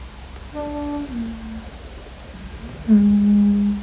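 A woman humming with her mouth closed: a short note that slides down in pitch about a second in, then a louder, steady held note near the end.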